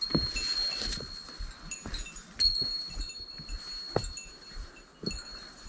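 A small metal bear bell, carried by a walking hiker, ringing faintly: three high, held rings a couple of seconds apart, with soft knocks of footfalls between.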